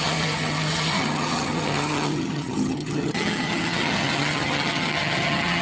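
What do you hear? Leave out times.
Lifted pickup truck's engine revving hard as it drives through a mud bog pit, its pitch climbing and falling.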